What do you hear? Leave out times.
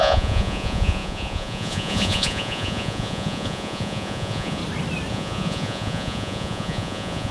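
Brolgas calling.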